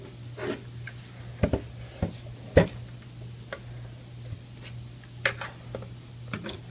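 Irregular plastic clicks and knocks from handling a plastic wall-wart power adapter and its cord, the sharpest about two and a half seconds in, then a few clicks near the end as the adapter is pushed into a power-strip outlet. A steady low hum runs underneath.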